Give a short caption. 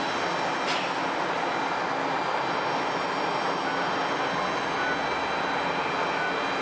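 Jet airliner engines running steadily: an even, unchanging noise with thin, constant high-pitched tones over it.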